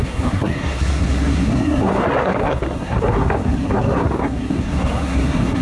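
Harbour ferry boat under way: its engine drones steadily under a low rumble of wind and water noise on the open deck, with a louder rush of noise about two seconds in.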